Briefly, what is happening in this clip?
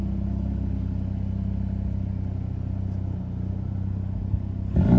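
Mercedes-AMG CLA 35's 2.0-litre turbocharged four-cylinder running steadily at idle through a 200-cell catless downpipe with the particulate filter deleted.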